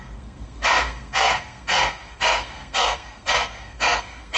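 A woman doing dog panting breath, a yogic breathing exercise: rapid open-mouthed panting with her tongue stuck far out, a regular string of short breathy puffs at about two a second, starting about a second in.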